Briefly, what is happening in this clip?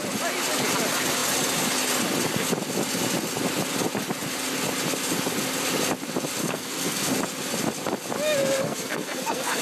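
John Deere 2030 tractor engine running at a steady pace while towing a trailer, with wind buffeting the microphone. Voices ride on top.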